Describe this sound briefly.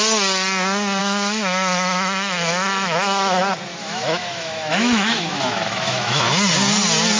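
Several motocross bikes' engines revving hard under load as they climb a steep sand hill, their notes overlapping and constantly rising and falling in pitch.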